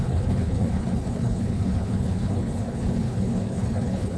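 Car cabin noise while driving: a low, steady rumble of engine and tyres on the road.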